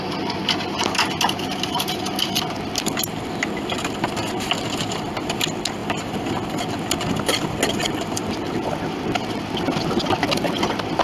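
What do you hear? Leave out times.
Irregular light clicks and knocks of hand work on the back of an upright piano's soundboard: a glue applicator and jar being handled and rags wiping off glue, over a steady background noise.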